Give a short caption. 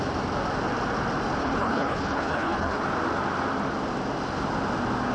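Steady, even rushing background noise of a shipyard dry dock, with faint steady hum tones underneath and no distinct events.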